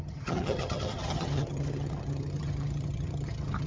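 Jet boat's Ford/Kodiak 2.4-litre inline-four inboard engine starting up: it turns over about half a second in, catches with a burst a little over a second in, then runs steadily.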